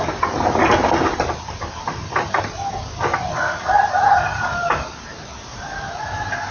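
A rooster crowing faintly, with a few scattered clicks and knocks.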